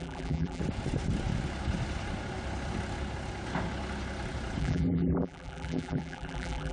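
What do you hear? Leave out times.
Cummins six-cylinder turbo diesel engine of a 1979 International F2574 truck running steadily, with a few brief louder rushes of noise late on.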